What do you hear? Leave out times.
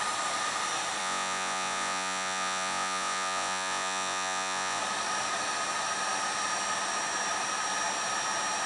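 Handheld electric heat gun running steadily: a constant rush of blown air with a thin steady whine on top, aimed at the 3D printer's unheated bed to warm it.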